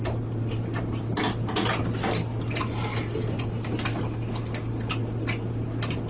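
Eating sounds at a table: chewing and scattered light clicks of chopsticks and spoons against plates and bowls, over a steady low hum.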